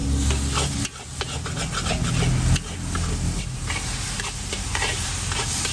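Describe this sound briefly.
Metal ladle scraping and clanking against a blackened iron wok as noodles are stir-fried over a charcoal stove, with the hiss of sizzling throughout.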